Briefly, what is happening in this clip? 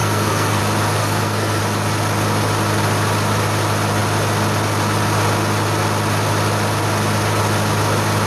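Gleaner combine running steadily with a constant low drone while its unloading auger empties threshed oats into a wagon.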